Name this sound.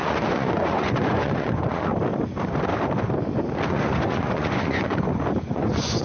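wind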